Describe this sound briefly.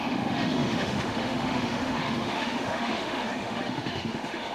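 An Indian Railways express's LHB passenger coaches passing close by at speed, with a continuous loud rumble and clatter of wheels on the rails.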